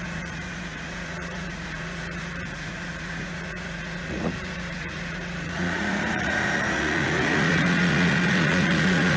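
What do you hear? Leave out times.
Honda four-stroke outboard motor running at speed, heard from aboard the boat, with rushing wind and wake.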